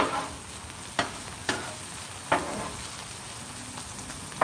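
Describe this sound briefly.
Bell peppers and onions sizzling on a Blackstone flat-top griddle, with a steady faint hiss. Over it come about fifteen sharp, irregular clacks of a utensil working the food against the griddle plate.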